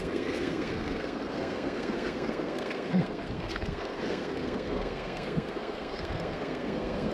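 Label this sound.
river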